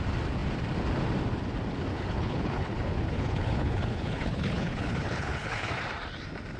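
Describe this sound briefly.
Wind rushing over the microphone of a skier's body-worn camera, with the hiss of skis sliding on groomed snow.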